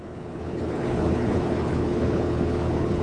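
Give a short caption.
City transit bus.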